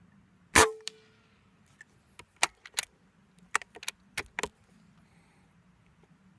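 A .25-calibre Benjamin Marauder pre-charged pneumatic air rifle fires once: a sharp crack with a brief ringing tone. About a second later come some ten quick metallic clicks, the bolt being worked to chamber the next pellet.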